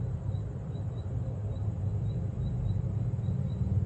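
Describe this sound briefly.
Outdoor night ambience.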